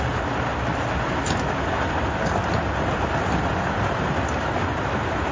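Steady rain falling, with scattered sharp taps of drops striking close by, the two loudest about a third of a second and a second in.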